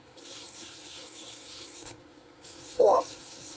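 EMO desktop robot's small leg motors whirring in two spells of about a second and a half as it walks to the table edge and turns away from it. A short rising chirp from the robot comes about two and a half seconds in and is the loudest sound.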